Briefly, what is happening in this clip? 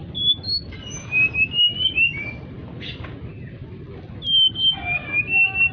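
Brown-chested jungle flycatcher singing: two phrases of clear whistled notes.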